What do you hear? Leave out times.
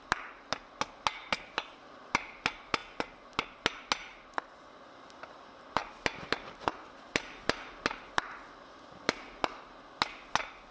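Hammer blows on the red-hot twisted steel handle of a forged flux spoon laid on a wooden block over the anvil.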